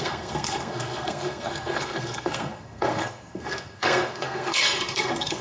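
Wooden spoon stirring a thick, creamy mixture with pineapple chunks in an aluminium pot, scraping and clicking against the metal, with a few louder knocks about two and a half to four and a half seconds in.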